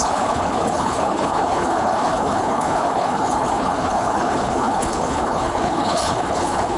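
Steady, loud cabin noise inside a moving car, from the road and the engine, with a few faint, scattered ticks.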